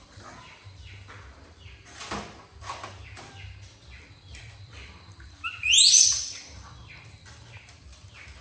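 A baby monkey gives one loud, high squeal that rises sharply in pitch about five and a half seconds in. Small clicks and taps run throughout, with a knock about two seconds in.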